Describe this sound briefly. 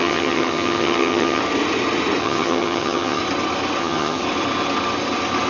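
Small benchtop metal lathe running steadily while its tool faces and turns a hot-rolled 4140 steel bar, the motor and gearing making a steady machine whine.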